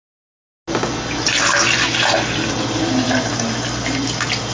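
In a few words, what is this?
pouring liquid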